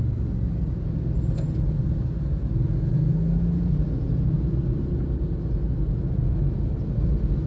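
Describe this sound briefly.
Steady low rumble of a vehicle's engine and road noise while driving in slow city traffic.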